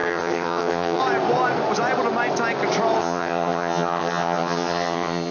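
A pack of Gen3 Supercars V8 race cars, Ford Mustangs and Chevrolet Camaros, running hard in a tight group, their engine notes overlapping at many pitches and gliding down as the cars pass.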